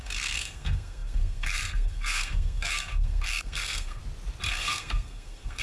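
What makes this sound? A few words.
ratchet wrench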